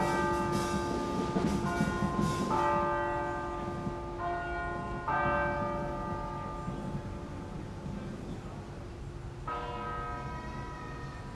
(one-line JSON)
{"title": "lisbon, jardim da estrela - soundcheck, church bells", "date": "2010-07-03 20:00:00", "description": "soundcheck for concert by radio zero, nearby churchbells at 8pm", "latitude": "38.71", "longitude": "-9.16", "altitude": "83", "timezone": "Europe/Lisbon"}